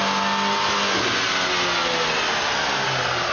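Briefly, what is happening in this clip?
Chevrolet Equinox 2.4-litre four-cylinder engine pulling under load on a chassis dyno, in two runs.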